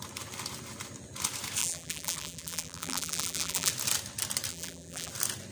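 Wire whisk scraping quickly around a glass bowl, stirring dry cake mix into a wet batter, with a plastic bag of cake mix crinkling as it is poured in. The rapid scratchy strokes get busier about a second in.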